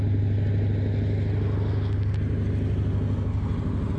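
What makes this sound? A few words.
diesel locomotive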